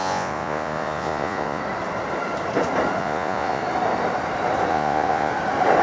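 JR Saikyo Line electric train running on the tracks, heard from inside the front car: steady rolling noise, with a couple of faint clicks of the wheels over rail joints about three seconds in. A motor whine grows louder in the second half.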